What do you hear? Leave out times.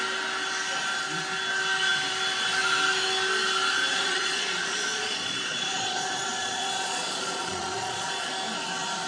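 Cordless handheld vacuum cleaner running steadily: a constant motor whine over a rush of air, its pitch holding while it is pushed over carpet and tile floor.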